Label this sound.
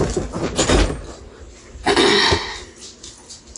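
breathing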